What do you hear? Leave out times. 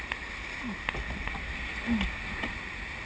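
Whitewater rapids rushing steadily around a raft, with scattered sharp knocks and short gurgling splashes against the boat.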